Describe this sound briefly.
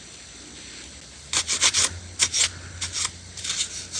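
Lint-free nail wipe soaked in gel cleaner rubbed briskly over a cured gel nail.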